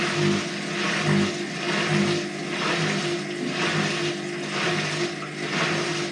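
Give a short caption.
Hotpoint front-loading washing machine running in its rinse.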